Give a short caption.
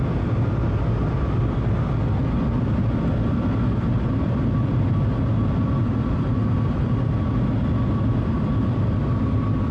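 Shanghai Transrapid maglev train heard from inside the passenger cabin at high speed. A loud, steady rumble of air and running noise is strongest in the low range, with a faint steady high tone above it.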